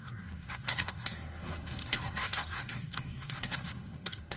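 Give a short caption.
Hands rubbing and washing pieces of tuna in buttermilk in a stainless steel bowl: wet sloshing with many quick, irregular clicks and knocks of fish and fingers against the steel.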